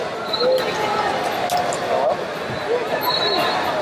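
Echoing ambience of a large wrestling arena: scattered distant voices, a few short high squeaks and a single sharp click partway through.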